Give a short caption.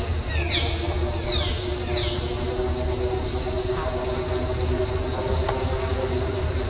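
Insects droning steadily at a high pitch over a low steady hum.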